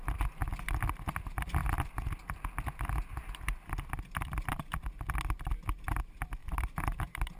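Pony-drawn marathon carriage heard from on board as it trots and turns through an obstacle: a continuous jumble of carriage rattles and knocks with the pony's hoofbeats, over a steady low rumble of the wheels on the ground.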